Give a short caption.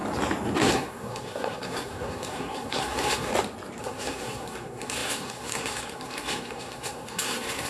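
Cardboard box and plastic wrapping handled while a hand mixer is unpacked: scattered rustling and light knocks.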